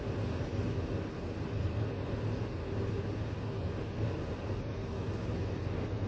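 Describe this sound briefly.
ThyssenKrupp passenger lift car travelling downward at speed, a steady low rumble and hum from the car running down the shaft.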